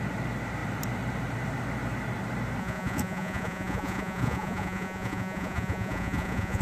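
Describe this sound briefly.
1985 Jaguar XJS's heater and air-conditioning blower running with a steady rush of air.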